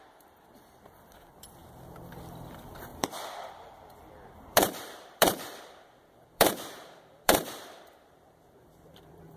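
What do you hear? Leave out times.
Carbine gunshots.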